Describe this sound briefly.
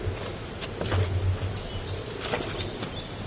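Brown bear's footsteps through dry grass and heather: irregular crunches and twig cracks.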